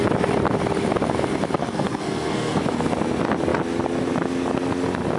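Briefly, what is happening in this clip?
Motorcycle engine running under way, with heavy wind noise on the bike-mounted camera's microphone.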